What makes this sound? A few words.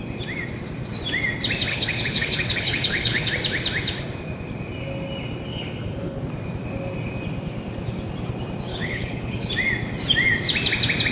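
wild turkey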